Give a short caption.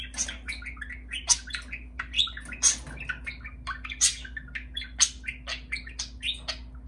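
Budgerigar chattering excitedly: a rapid run of chirps, clicks and warbles, with a couple of short pauses.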